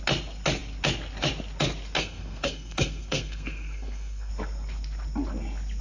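Hammer blows on the steel track of an excavator: about eleven sharp strikes in quick succession, roughly three a second, stopping about three seconds in.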